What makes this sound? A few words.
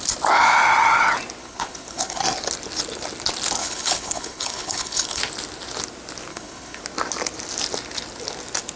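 eating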